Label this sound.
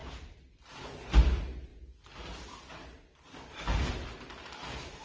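footsteps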